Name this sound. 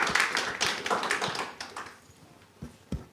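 applause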